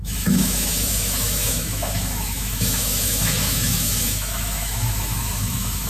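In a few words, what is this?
water tap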